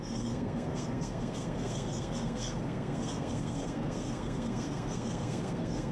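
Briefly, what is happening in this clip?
Marker pen scratching on a whiteboard in quick short strokes as a word heading is handwritten, faint.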